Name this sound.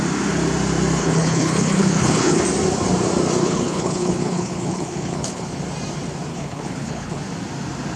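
vehicle engine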